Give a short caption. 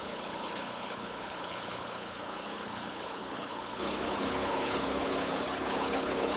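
6 HP Tohatsu outboard motor running steadily on a small catamaran skiff under way, over a steady hiss.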